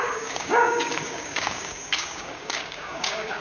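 Footsteps on pavement, about two steps a second, over a steady high whine that drops out briefly about two seconds in.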